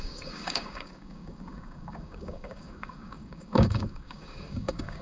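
Light clicks and knocks of fishing gear handled on a kayak, with one sharp, loud knock near four seconds in.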